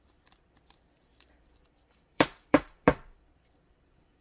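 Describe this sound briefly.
Trading card being put into a rigid plastic top loader: faint rustling of card and sleeve.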